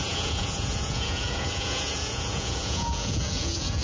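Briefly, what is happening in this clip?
Radio-controlled cars running laps on an asphalt track: a steady hiss of motors and tyres, with faint rising whines as cars accelerate, over a low rumble.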